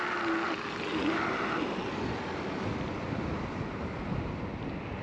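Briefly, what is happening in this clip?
Steady rush of wind and road noise from an electric scooter being ridden hard at speed.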